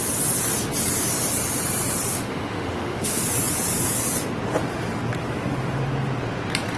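Aerosol can of 3M Paint Defender hissing as it is sprayed on thick and close: a long spray with a short break about half a second in, a pause, then another spray that stops about halfway through.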